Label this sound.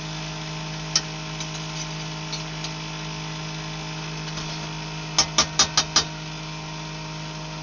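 spatula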